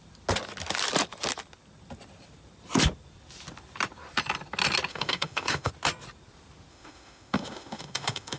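Clicks, knocks and rattles of a Milwaukee Packout plastic tool case being handled, with a heavier knock about two and a half seconds in as the lid is shut and a run of clicks near the end as the case latches are worked.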